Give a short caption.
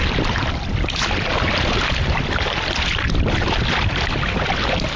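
Water splashing and lapping from kayak paddle strokes on choppy lake water, with steady wind noise on the microphone.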